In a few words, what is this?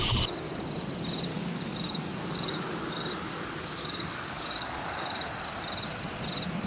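insects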